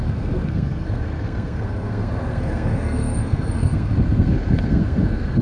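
A vehicle driving along a road, heard from inside: steady low engine and road rumble that grows louder and more uneven near the end.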